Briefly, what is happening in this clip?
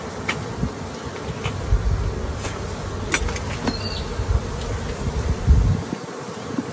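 Honeybee colony buzzing at an open hive: a steady hum.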